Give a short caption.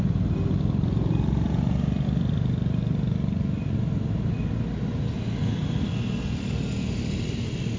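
Steady low rumble of a running motor vehicle engine with road noise.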